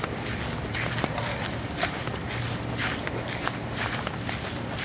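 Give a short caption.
Walking sounds of a person and two Jack Russell terriers on a concrete sidewalk: a constant patter of small clicks and steps over a low steady hum.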